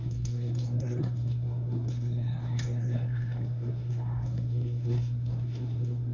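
Soft rustles and small clicks of latex-gloved hands pulling hot peppers apart and dropping seeds and ribs into a stainless steel bowl, over a steady low hum.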